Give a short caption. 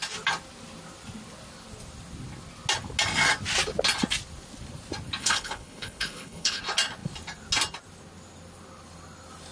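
Irregular metallic clicks and clinks of a wrench working the bolts and rods of a cast-iron Singer treadle sewing machine stand.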